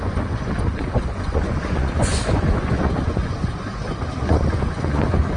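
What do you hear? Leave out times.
Heavy diesel machinery running steadily: a dump truck's engine working as it raises its bed and tips a load of dirt, with a bulldozer behind it. Wind buffets the microphone throughout.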